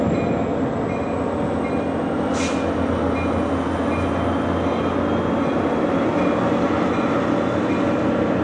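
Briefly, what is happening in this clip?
NJ Transit bilevel passenger train rolling past on the near track, with steady wheel-and-rail rumble.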